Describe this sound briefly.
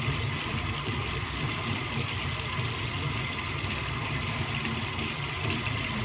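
Water running steadily into a bathtub as a constant rushing hiss.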